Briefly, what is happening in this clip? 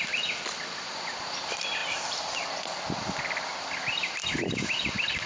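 Songbirds singing throughout, repeated short chirping and trilling phrases.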